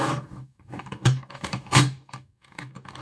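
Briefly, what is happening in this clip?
Hands unwrapping and handling plastic toy packaging: a quick, uneven run of clicks, taps and crinkles.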